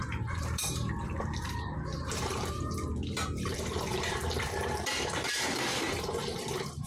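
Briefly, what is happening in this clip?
Tap water running into a plastic washbasin while dishes are rinsed and handled.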